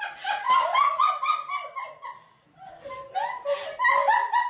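High-pitched laughter: rapid, breathy ha-ha bursts several a second, dropping away briefly past the middle and then picking up again.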